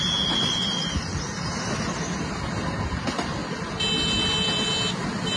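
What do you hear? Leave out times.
Steady running noise of a train on the track, with a low hum.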